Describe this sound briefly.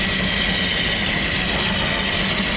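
Locomotive engine running steadily: an even drone with a thin, constant high tone over it.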